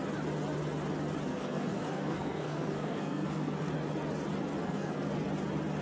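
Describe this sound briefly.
Steady, loud running noise of a train in motion, a wide rushing rumble over a constant low hum, with no clear wheel-clatter rhythm.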